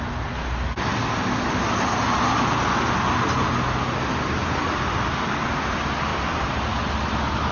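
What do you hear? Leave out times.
Steady low rumble of road traffic.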